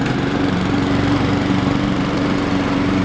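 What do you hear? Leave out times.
Honda HRR216 walk-behind mower's single-cylinder four-stroke engine running steadily at cutting speed while mowing grass, its pitch holding even.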